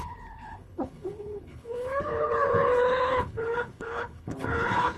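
A hen sitting on a straw nest to lay, making drawn-out calls: a faint one at the start, a long call of about a second and a half in the middle, then a few shorter ones. A couple of light knocks come in between.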